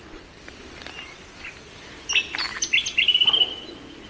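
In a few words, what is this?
birds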